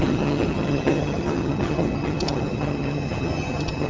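New York City subway train pulling into a station: a steady rumble of the cars on the rails under a steady high whine, with two brief high squeaks, one near the middle and one near the end.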